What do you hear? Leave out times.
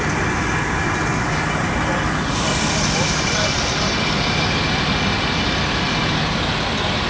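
Fire apparatus engines running steadily at a fire scene, a constant low drone with a steady hum, with voices talking faintly underneath.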